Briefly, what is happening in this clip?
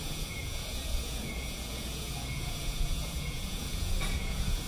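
A steady hiss over a low rumble, with a few faint, short clicks from people eating at the table.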